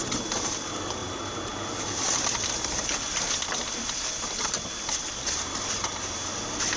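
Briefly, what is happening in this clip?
Road and cabin noise picked up by a dashboard camera in a moving vehicle.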